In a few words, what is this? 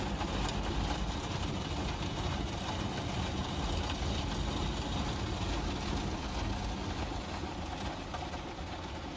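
car wash dryer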